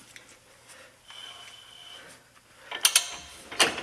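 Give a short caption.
Irregular metal clinks and clanks as a spindle nut and a large socket on a breaker bar are fitted and turned on a heavy truck's rear wheel hub.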